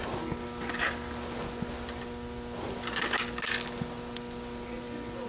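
Light clicks and taps of small electrolytic capacitors being handled and set down, with a quick cluster of sharper clicks about three seconds in, over a faint steady electrical hum.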